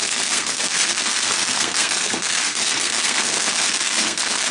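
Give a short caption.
Ground fountain firework burning steadily, a continuous hiss of spraying sparks thick with rapid crackles.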